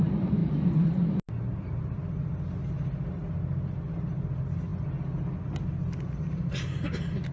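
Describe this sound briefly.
Steady low rumble of a train running, heard inside the carriage.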